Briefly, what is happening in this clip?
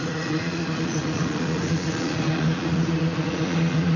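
Double-stack intermodal freight cars rolling past.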